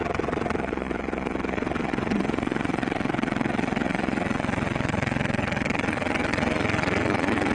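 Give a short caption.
Bell 412 helicopter hovering low and close, its rotor and turbines running loud and steady with a thin high turbine whine.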